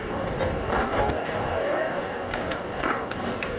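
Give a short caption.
Skateboards on a smooth indoor floor.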